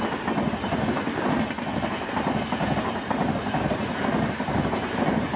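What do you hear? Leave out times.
A WDP-4D diesel locomotive's horn sounds steadily as the train closes in.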